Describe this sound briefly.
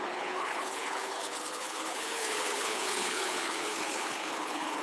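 A pack of late model stock cars racing, their V8 engines held at high revs, the pitch sweeping down as the cars go past.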